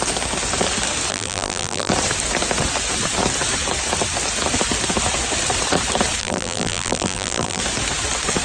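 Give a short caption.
Steady rain falling, with frequent sharp taps of single drops close by.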